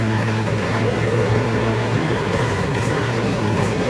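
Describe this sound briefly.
A train passing at close range.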